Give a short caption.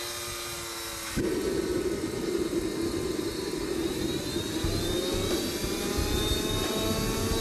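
JetCat PHT-3 turbine in an RC helicopter starting up: after a few faint beeps it spools up with a whine that rises and levels off.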